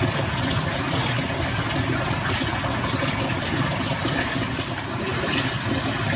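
Steady sound of running water, an even rushing trickle with no distinct splashes.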